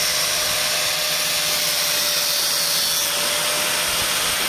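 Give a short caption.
Angle grinder clamped in a bench vise, running steadily with a constant motor whine, while the tip of a twist drill bit is ground against its abrasive disc to sharpen it, with a continuous hiss of metal being ground.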